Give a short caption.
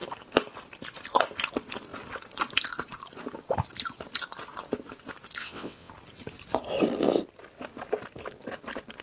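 Close-miked chewing and biting of food, with many small wet mouth clicks and smacks.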